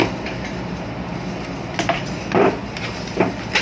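Electric-fan parts being handled and set down on a workbench: a few short knocks and clacks, the loudest about two and a half seconds in.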